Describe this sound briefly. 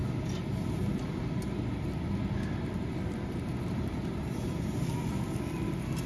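Steady low roar of a tabletop charcoal grill's built-in exhaust drawing air through the vent ring, with a few faint crackles from marbled beef searing on the wire grate over the coals.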